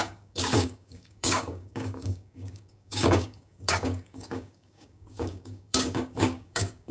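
Metal spoon stirring plantain pieces through a wet tomato masala in an aluminium kadai: repeated scraping strokes against the pan, about two a second.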